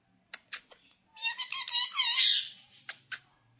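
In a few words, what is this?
parakeet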